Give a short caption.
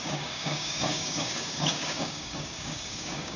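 Iron Horse Central No. 4 steam locomotive working.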